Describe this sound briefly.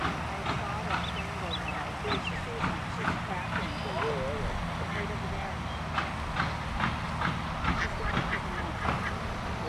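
A brood of ducklings peeping: many short, thin, falling peeps, over a steady low rumble.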